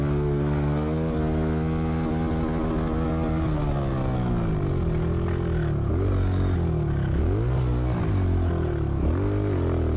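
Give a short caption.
Honda CRF125F's single-cylinder four-stroke engine under hard throttle.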